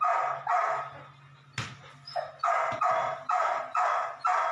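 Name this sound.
dog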